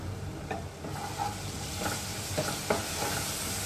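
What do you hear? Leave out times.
Onions frying in oil in an aluminium pot.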